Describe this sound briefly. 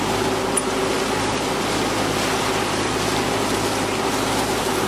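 Tour boat's engines running steadily under way, a low hum with a steady higher tone, over the rush of water in the churning wake.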